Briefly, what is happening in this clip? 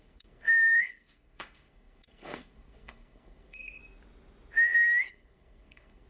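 Blue-headed pionus parrot whistling.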